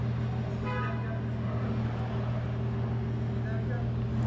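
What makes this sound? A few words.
car engine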